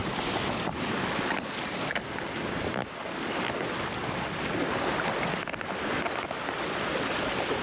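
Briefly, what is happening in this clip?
Wind buffeting the microphone and water rushing along the hull of a sailboat under sail: a loud, steady rushing noise with a few faint knocks.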